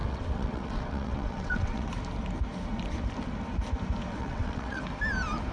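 Four-week-old Rottweiler puppies whimpering as they nurse: a short high squeak about one and a half seconds in and a wavering, falling whine near the end, over low bumps and shuffling.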